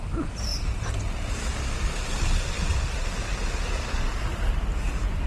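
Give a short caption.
Wind rushing over a mountain bike rider's action-camera microphone.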